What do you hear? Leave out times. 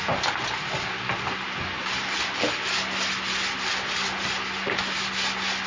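Paint roller rolling paint onto a boat's wooden hull frames: a steady scratchy rubbing with small clicks and ticks as it passes over rough wood.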